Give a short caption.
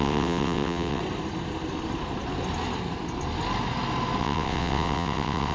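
City bus pulling away from a stop and driving off at low speed, its engine running steadily with a faint whine over the rumble.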